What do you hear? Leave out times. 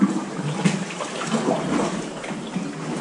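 Sea water sloshing and gurgling against rock inside a sea cave, with irregular splashes.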